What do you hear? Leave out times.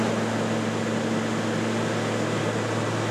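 Propeller aircraft's engines droning steadily, the pitch and tone shifting a few times.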